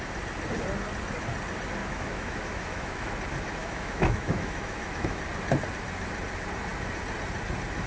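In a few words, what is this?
traffic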